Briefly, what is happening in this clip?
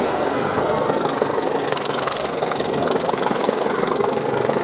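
Diesel-locomotive-hauled passenger train passing at speed.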